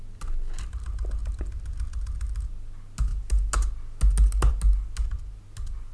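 Typing on a computer keyboard: a run of key clicks while a word is deleted and a new one typed, sparse at first and coming faster and louder from about halfway.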